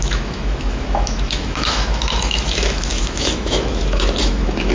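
Close-up eating sounds: crispy fried chicken batter being torn apart by hand and bitten, a run of small crackling crunches with chewing, over a steady low hum.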